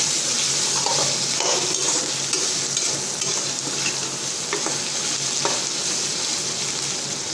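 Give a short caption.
Pork frying in a metal kadai, sizzling while a spatula stirs and scrapes the pan.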